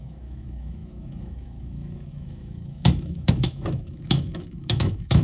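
Two Beyblade X tops spinning in a plastic stadium, first a low steady whir, then from about halfway through a quick run of sharp plastic-and-metal clacks as they strike each other and the stadium wall.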